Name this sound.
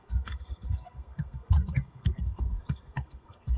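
computer keyboard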